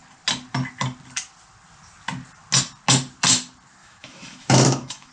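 Metal clicks of channel-lock pliers working the legs of a steel cotter pin, bending them apart. About ten sharp, short clicks come in uneven clusters, the loudest a little before the end.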